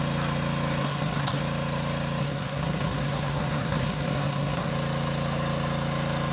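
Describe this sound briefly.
Small engine driving a water pump, running steadily at a constant speed, loud and unchanging, while the pond is pumped out.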